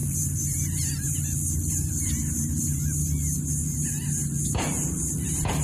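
Three sharp gunshot cracks near the end, the last the loudest, from a neighbouring gun range. Under them runs a steady low rumble with faint bird chirps.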